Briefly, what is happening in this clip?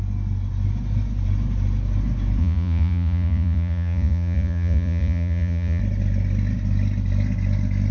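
The GM 350 small-block V8 of a 1948 Ford F1 restomod pickup idling steadily through its dual exhaust.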